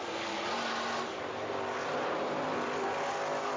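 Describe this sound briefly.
Dirt-track race car engines running.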